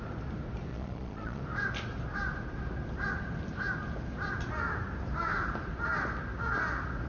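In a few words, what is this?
crow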